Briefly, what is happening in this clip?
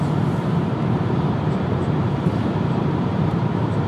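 Steady road and engine noise inside a moving car's cabin.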